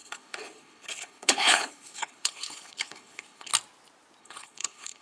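Irregular light clicks and taps of small metal parts being handled on a workbench, with a brief scrape about a second in.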